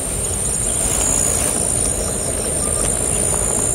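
Steady, high-pitched drone of an insect chorus, crickets or cicadas, over low background noise.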